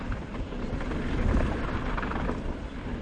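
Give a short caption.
Specialized Status mountain bike descending a dirt trail: tyre rumble and wind buffeting the microphone, with frequent knocks and rattles as the bike runs over bumps and roots.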